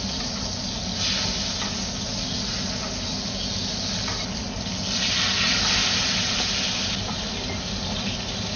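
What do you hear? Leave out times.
Beef steak sizzling in hot fat in a cast-iron skillet as it is basted with a spoon.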